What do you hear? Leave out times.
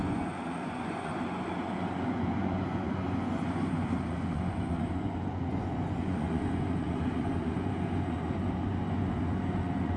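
Maxxi Bimo 102L rice combine harvester running as it crawls on its tracks through a paddy field, its engine and machinery making a steady loud drone.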